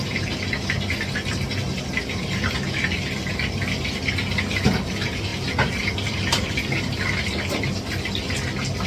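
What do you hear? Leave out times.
Food frying in oil in a pan, sizzling and crackling steadily.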